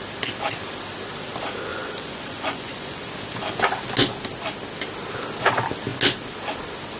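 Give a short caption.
A hobby knife blade scrapes and clicks against the hard plastic of a LEGO pneumatic switch body as thin layers of a plastic stopper are shaved off. The clicks are soft and scattered.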